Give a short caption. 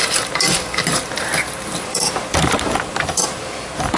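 Metal wire whisk stirring chicken and mixed vegetables into a thick sauce in a stainless steel saucepan, with irregular clinks and scrapes of metal on the pan.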